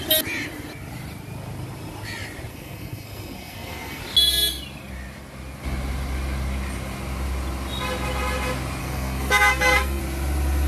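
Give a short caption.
Heavy road traffic passing close by: a truck's diesel engine rumbling past.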